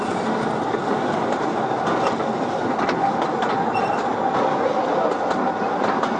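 Narrow-gauge mountain train's open carriages running along the track: a steady rattle and rumble of wheels on rails, with scattered clicks and a thin, steady wheel squeal as the train rounds a curve.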